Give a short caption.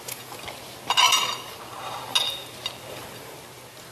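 Metal spoon clinking against the plate and dishware beside a crisp deep-fried crab omelet.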